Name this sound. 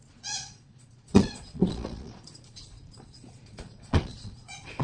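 dog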